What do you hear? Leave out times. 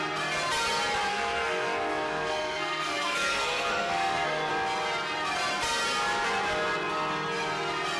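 A ring of twelve church bells rung full circle in change ringing, heard close up inside the belfry, the three heaviest struck by wooden-shafted clappers.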